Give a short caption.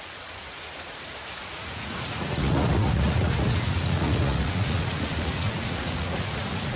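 Thunderstorm ambience: steady heavy rain with rolling thunder.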